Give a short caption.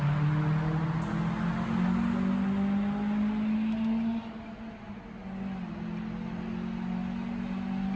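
Car engine and road noise heard from inside the cabin as the car accelerates on a highway. The engine note climbs in pitch and steps through several gear changes.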